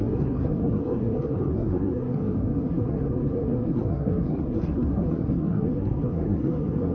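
Steady in-cabin drone of an Airbus A321LR airliner in cruise: engine and airflow noise heard through the cabin as a deep, even rumble with a faint steady hum in it.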